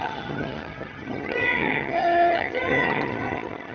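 Baseball players shouting long, drawn-out calls of encouragement during fielding practice, several voices overlapping and rising and falling in pitch, with one call held steady about two seconds in.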